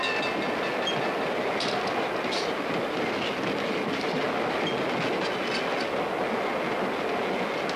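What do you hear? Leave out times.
Passenger train running at speed, heard from its open rear platform.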